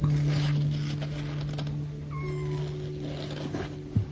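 Kitten mewing: a short, high, falling mew about halfway through, with a fainter one near the start, over a steady low hum. A couple of louder low thumps near the end.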